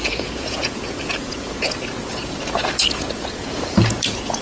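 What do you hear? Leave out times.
Close-miked eating: chewing tteokbokki rice cakes and ramen noodles, with many short wet mouth clicks and smacks.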